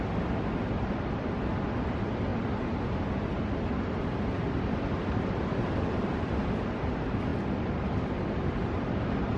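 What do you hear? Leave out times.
Steady rushing noise of ocean surf breaking, mixed with wind.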